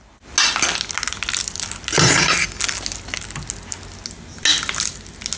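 Bananas being mashed by hand for banana bread, close to the microphone: three sharp clinks, the loudest a little over one and a half seconds in, with a wet crackling squish between them.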